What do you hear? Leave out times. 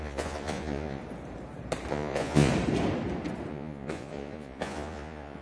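Diwali firecrackers going off all around: about ten sharp bangs at irregular intervals over a constant crackle.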